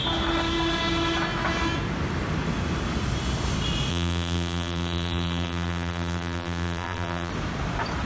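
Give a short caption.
Road traffic with a steady low rumble.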